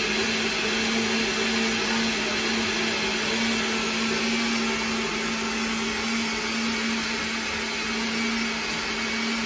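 Countertop blender running steadily on its puree setting, churning boiled beans and carrots in water, with an even motor hum that holds one pitch.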